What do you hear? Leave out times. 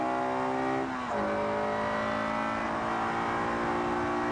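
Honda S2000's four-cylinder engine under hard acceleration, revving up steadily through third gear to about 7,000 rpm.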